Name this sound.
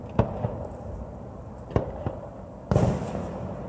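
fireworks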